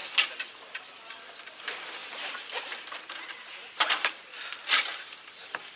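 Bonzini foosball table in fast play: sharp wooden-and-metal clacks of the figures striking the ball and the ball hitting the table, with rods knocking. There are two hard hits right at the start and a burst of hits around three and a half to four and a half seconds in.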